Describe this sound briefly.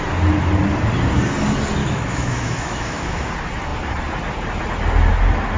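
Steady city road traffic: cars running along a multi-lane road beside the sidewalk.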